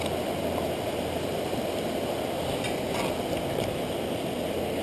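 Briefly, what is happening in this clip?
Steady rush of the Upper Sacramento River's flowing water.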